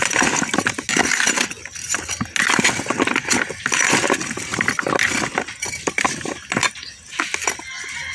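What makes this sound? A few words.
spatula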